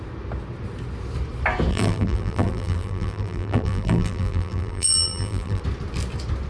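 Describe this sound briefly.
Scattered metal knocks and clinks of a steel hand tool working against a car's rear hub and suspension knuckle.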